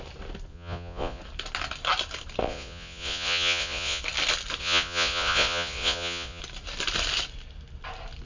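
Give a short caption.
Plastic shrink wrap being torn and crinkled off a 2017 Topps Tier One baseball card box.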